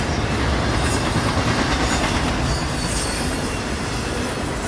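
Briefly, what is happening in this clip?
Intermodal freight train's double-stack container cars and trailer-carrying flatcars rolling past: a steady rumble of steel wheels on rail with scattered clicking as the wheels cross rail joints.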